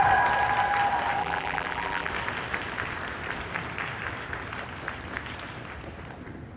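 Audience applauding, with some cheering voices at the start; the applause is loudest just after it begins and dies away over several seconds.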